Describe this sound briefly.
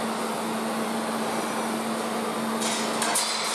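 Steel being arc-welded with a gas-shielded wire-feed (MIG) welder: a continuous crackling hiss from the arc that stops and restarts between runs, over a steady hum.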